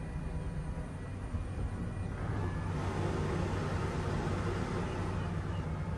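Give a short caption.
Twin marine engines running at a steady low idle as the boat holds position.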